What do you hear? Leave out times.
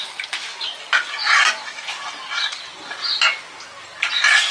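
Eating by hand from steel plates: fingers scraping and mixing food on the metal, with scattered small clinks and wet mouth sounds.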